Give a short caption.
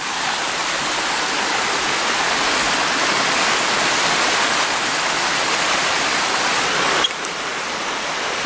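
Shallow stream running over stones, a steady rushing of water.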